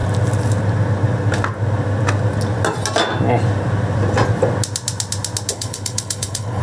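Gas stove burner being lit: the spark igniter clicks rapidly, about eleven clicks a second for nearly two seconds, until the flame catches. A few separate knocks and clatters of handling a cutting board and plate come before it.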